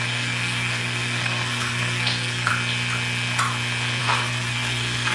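Steady electrical hum with a buzz of many fixed tones above it, the kind of mains hum carried on an old camcorder tape recording. A few faint light clicks and taps sound scattered through the middle and end.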